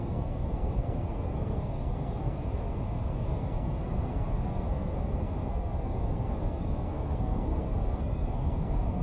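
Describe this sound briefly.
Wind blowing across the microphone: a steady low noise with no separate events.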